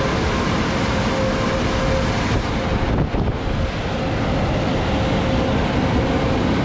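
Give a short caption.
Car wash dryer blowers running: a loud, steady rush of air with a constant whine.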